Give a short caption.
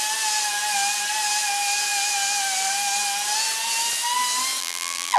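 Handheld power sander grinding the plasma-cut edge of a steel spoke held in a vise.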